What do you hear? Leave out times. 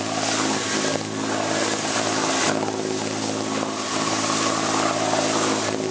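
Excursion boat's engine running at a steady cruising drone, over the rushing hiss of the wake churning along the hull.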